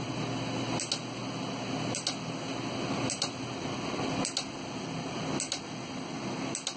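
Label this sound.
relay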